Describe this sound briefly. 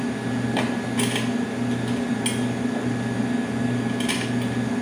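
Steady electrical hum of a room appliance, with a handful of light, sharp clicks as a hand tool works at the underside of a metal chair.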